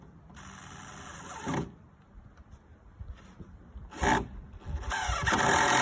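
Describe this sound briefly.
Power drill driving screws into wooden floor boards, in three runs.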